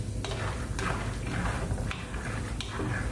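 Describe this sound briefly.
Wooden spatula stirring peanuts and sliced garlic as they fry in oil in a nonstick pan. The oil sizzles and the peanuts rustle over the pan in repeated sweeps, with a few sharp clicks of the spatula against the pan.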